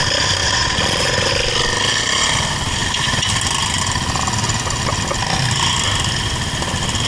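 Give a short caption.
Off-road quad bike (ATV) engines running close by.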